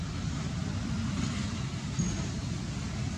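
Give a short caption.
Steady low outdoor background rumble, with a few short high chirps.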